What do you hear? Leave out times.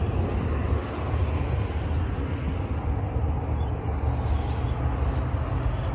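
Outdoor rural ambience: a steady low rumble with faint bird calls over it, and no talk.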